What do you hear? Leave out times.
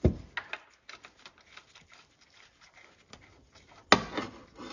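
Hand tools undoing a nut and bolt on a car engine: bursts of rasping clicks and scraping, with a few sharp metal clinks and knocks in between.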